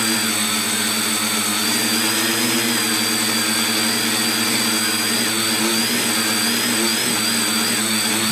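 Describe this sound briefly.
RC tricopter's electric motors and propellers buzzing steadily in flight, heard up close from a phone mounted on the aircraft, with a high whine over the hum.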